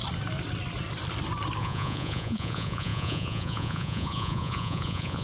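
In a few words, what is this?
chirping animal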